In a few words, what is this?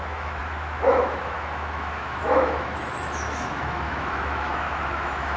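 dog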